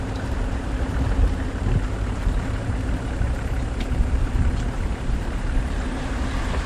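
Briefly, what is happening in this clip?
Mercedes-Maybach G 650 Landaulet's twin-turbo V12 running at a steady, unchanging engine speed as the vehicle drives slowly off road, over a constant low rumble.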